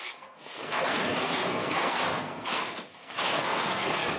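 Lawn-tractor racer's engine run up hard in loud bursts, starting about a second in and dropping off briefly near the three-second mark.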